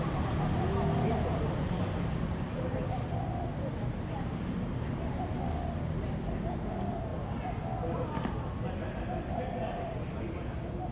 全安公園, 大安區, Taipei City - in the Park
in the Park, After a rain, Traffic Sound, birds sound, The elderly and children
Zoom H2n MS+ XY